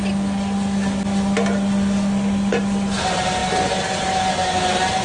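Steady machine-like hum in a bulk-cooking kitchen, with two sharp clinks in the middle typical of a ladle striking a metal cooking pan; a little past halfway the low hum stops and a higher steady tone carries on.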